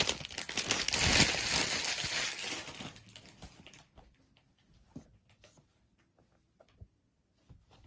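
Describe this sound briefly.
Unboxing handling of a MacBook Air box: scattered taps and knocks of cardboard early on.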